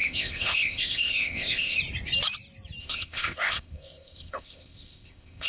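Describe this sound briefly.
Grey francolin calling: scattered call notes.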